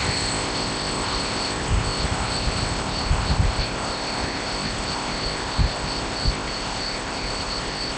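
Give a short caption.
Shallow river running over a stony bed in a steady rush.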